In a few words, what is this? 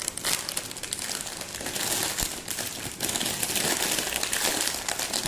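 plastic bag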